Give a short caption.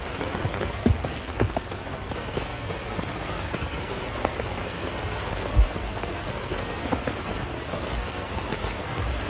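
Steady hiss and crackle of a worn 1930s optical film soundtrack, with a few louder pops scattered through it.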